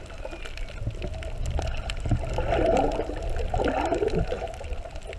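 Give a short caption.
Muffled underwater ambience heard through a submerged camera, with faint scattered clicks.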